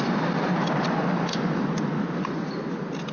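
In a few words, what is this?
hand tool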